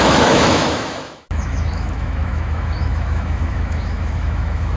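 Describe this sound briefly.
Water rushing through the opened paddles of a lock's top gate as the lock chamber fills.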